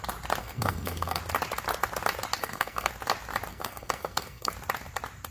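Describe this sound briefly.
A small audience applauding.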